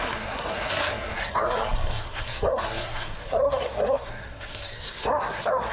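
Hunting dog barking repeatedly in short, high yelps, starting a little under one and a half seconds in.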